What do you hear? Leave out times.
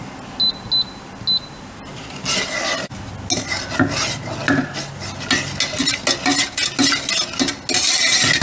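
Wooden spoon stirring sugar syrup in a stainless steel saucepan, scraping and knocking against the pan.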